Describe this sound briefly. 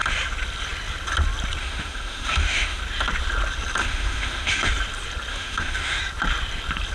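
Kayak paddling.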